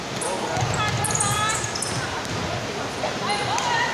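Indoor basketball game: a basketball bouncing, sneakers squeaking on the court floor, and players' voices calling out.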